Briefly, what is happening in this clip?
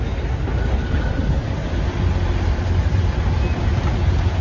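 A boat's engine running steadily while the boat is under way on the river, over a steady rushing noise.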